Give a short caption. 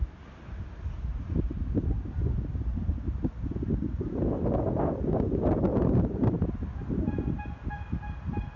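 Wind buffeting the microphone on an open chairlift.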